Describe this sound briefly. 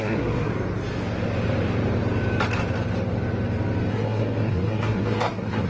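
Sawmill trimmer saws and chain conveyors running with a steady low machine hum. Hardwood boards clatter and knock irregularly on the chains and rollers.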